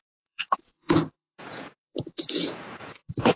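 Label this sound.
computer mouse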